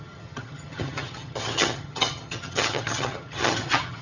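Kitchen utensils and dishes clinking and scraping against each other, a string of short knocks and clicks starting about one and a half seconds in.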